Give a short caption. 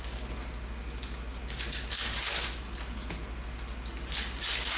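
Foil trading-card packs being torn open one after another.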